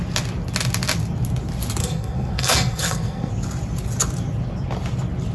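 Light rustling and small clicks of artificial flower stems and dry moss being handled as a heart pick is pushed into a styrofoam-filled box arrangement, with one sharp crackle a little before halfway through. A steady low hum runs underneath.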